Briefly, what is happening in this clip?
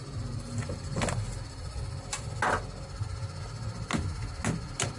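Handling of a woven plastic-strip handbag: about six sharp clicks and knocks from the stiff plastic weave and its metal charm clasp.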